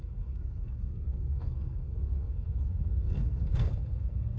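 Car rumbling: a loud, steady low rumble with a few light knocks over it.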